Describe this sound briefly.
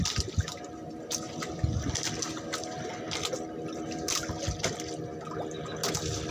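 Sea water lapping and slapping against the hull of a small outrigger boat, with irregular sharp clicks and knocks.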